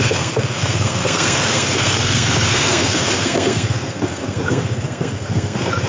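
Enduro dirt bike engine running steadily on a downhill grass trail, with wind noise on the microphone.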